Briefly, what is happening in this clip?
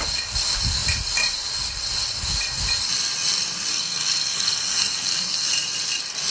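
Manual chain hoist being hauled by its hand chain to lift a heavy timber boat frame.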